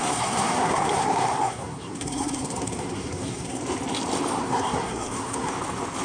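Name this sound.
go-kart engine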